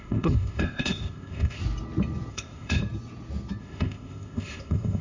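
Glass wine bottles knocking and clinking against one another and the wine fridge's racks as bottles are handled: several scattered knocks, the loudest about three seconds in.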